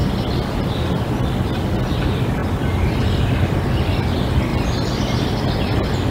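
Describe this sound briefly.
Outdoor tree-canopy ambience: small birds chirp on and off at a high pitch over a steady low hum.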